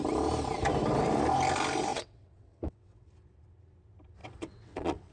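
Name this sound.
cordless drill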